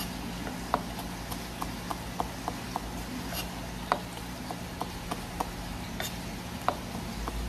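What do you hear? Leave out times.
Knife clicking against a cutting board in a long, uneven run of short sharp taps as small gizzard shad are sliced into sashimi, over a steady low hum.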